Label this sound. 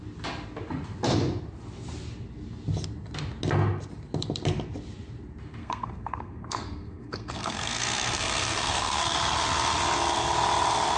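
hair clippers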